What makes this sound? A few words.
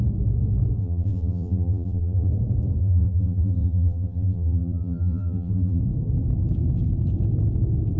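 rumble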